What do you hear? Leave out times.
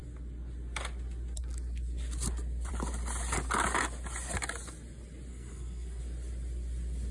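A steady low rumble that swells and fades slowly, with a few brief crinkles and scrapes of plastic blister cards and a cardboard case being handled.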